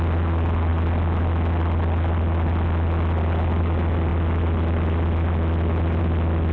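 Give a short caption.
A small aircraft's engine running steadily at cruise, heard loud from inside the cabin: a constant low hum with a rushing hiss over it that does not change.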